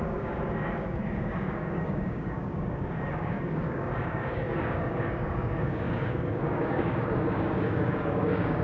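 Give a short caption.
Airplane flying overhead: a steady engine drone with a hum of several tones that slowly grows louder.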